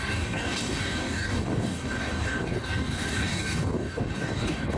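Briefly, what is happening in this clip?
Loaded rock hopper cars of a Union Pacific freight train rolling steadily past, a continuous heavy rumble of steel wheels on rail with high-pitched wheel squeals coming and going.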